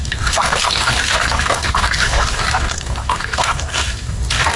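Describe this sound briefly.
Gloved hand splashing and scooping in shallow creek water, stirring up gravel and silt from the bottom in a run of irregular sloshes.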